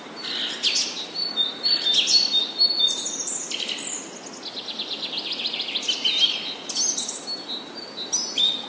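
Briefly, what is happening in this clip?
Birds chirping and singing, short high calls following one another closely.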